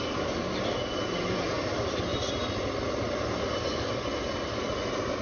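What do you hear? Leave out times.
Steady, loud, low background noise of a busy street-food stall, with faint voices mixed in.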